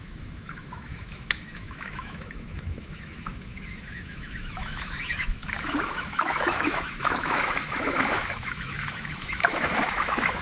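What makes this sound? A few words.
water splashing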